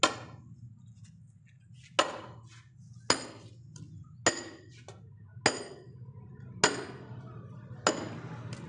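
A hammer striking a metal wedge set in a log to split firewood: seven sharp metallic clinks, about one every second and a bit, each with a brief ring.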